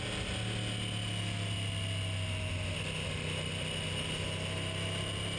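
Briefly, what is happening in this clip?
Yamaha R1's inline-four engine running under way, over a steady rush of wind and road noise.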